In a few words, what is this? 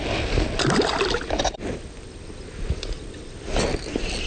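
fishing reel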